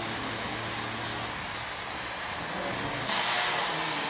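A steady workshop hum and hiss, then about three seconds in a sudden switch to a louder, even hiss of an electric hand power tool running against a steel locomotive buffer head as it is finished.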